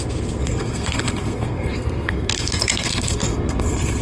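Small foil wipe packets rustling and crinkling as they are handled and pushed into a small fabric zip pouch: scattered light clicks, then a quick run of sharp crackles a little past halfway.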